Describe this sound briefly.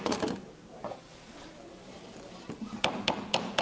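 Small hammer tapping fasteners through linen canvas into the edge of a wooden stretcher frame.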